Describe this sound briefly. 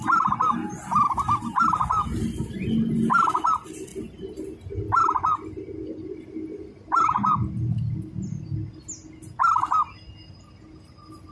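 Zebra dove (perkutut) cooing.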